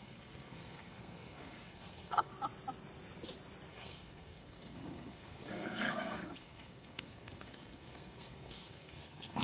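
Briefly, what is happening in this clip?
Small black-and-white Chihuahua-mix dog snarling with bared teeth.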